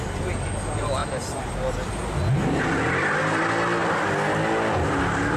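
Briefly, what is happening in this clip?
Mercedes C63 AMG's 6.2-litre V8 through an aftermarket IPE exhaust, revved again and again, pitch climbing and falling with each blip.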